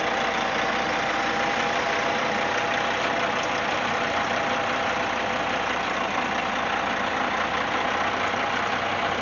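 Engine running steadily, an even drone that holds the same pitch throughout.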